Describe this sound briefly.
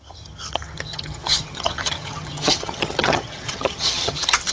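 Scattered rustles and clicks from an Australian Shepherd moving and snuffling right at the microphone over dry grass and fallen leaves, with no barking.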